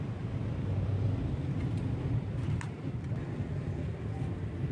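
Steady low rumble of street traffic from passing motor vehicles, with one brief sharp click a little before the middle.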